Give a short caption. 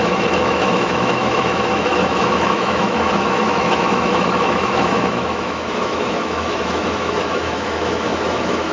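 Bingsu snowflake ice machine running, a steady mechanical whir with a hum, as it shaves ice into fine snow-like flakes.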